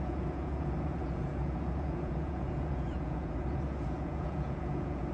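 Airliner cabin noise in cruise flight: a steady low rumble of the jet engines and the airflow, heard from inside the passenger cabin.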